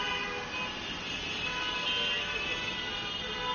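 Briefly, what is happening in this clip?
Bus and car horns honking over one another, one after another with hardly a pause, over the steady noise of jammed road traffic.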